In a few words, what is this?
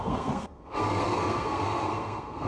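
lake waves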